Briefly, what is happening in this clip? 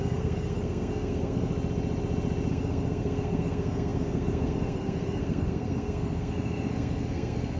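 Engine of a ride-on miniature train running steadily, a continuous even hum.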